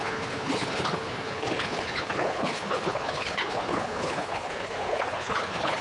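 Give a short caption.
An arrastra ore mill running: its sweep arm drags heavy stones on chains around the stone-paved pit through wet ore, with continuous scraping and clattering over a steady hum.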